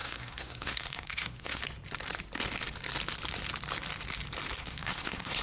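Plastic bag crinkling and rustling as it is handled and opened: a dense, irregular run of crackles.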